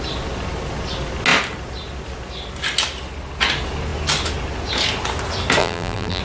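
Handling noise from a small sewing-machine motor armature and its metal fan and washers: one sharp click about a second in, then a string of lighter clicks and taps as the parts are moved about on the table.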